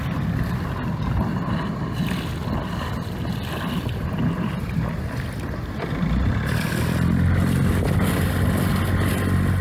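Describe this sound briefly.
Boat engine running steadily: the sea-rescue boat towing a disabled sailboat alongside.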